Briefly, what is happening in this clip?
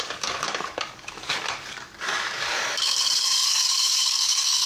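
A Quick Mill Andreja Premium espresso machine being worked by hand: a run of clicks, knocks and metal scrapes as the portafilter and tamper are handled, broken by three bursts from the machine.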